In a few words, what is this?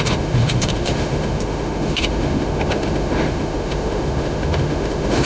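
screwdriver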